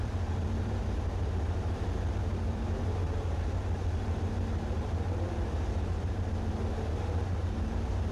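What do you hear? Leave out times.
Tugboat's diesel engines running steadily: a loud, heavy low rumble, with the microphone shaken by hull vibration so the sound comes through distorted.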